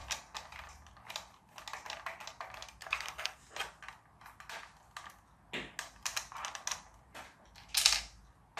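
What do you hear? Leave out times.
Irregular clicks and taps of small plastic parts of a toy RC tractor being handled and fitted together.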